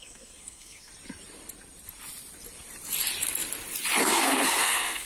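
A cast net is thrown: a short rush of air noise just before three seconds in, then a splash as the net lands on the pond about a second later.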